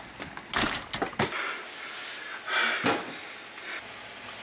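A front door being handled and shut: a few sharp thuds about half a second in, a rustle, then another thud.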